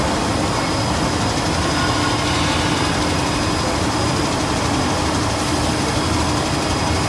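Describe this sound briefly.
Four-layer bubble wrap film production machine running: a steady mechanical hum and rush of the line with a thin high whine held throughout.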